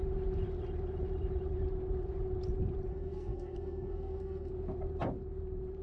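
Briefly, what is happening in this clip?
Boat's outboard motor running steadily at trolling speed, a steady whine over a low rumble.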